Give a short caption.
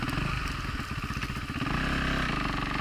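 Dirt-bike engine of a Timbersled snow bike running at low revs.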